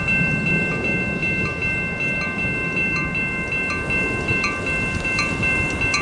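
Grade-crossing warning bell ringing in rapid, regular strokes, about two to three a second, over the low rumble of an approaching Metra diesel commuter train. Near the end, sharp clicks come in as the train reaches the crossing.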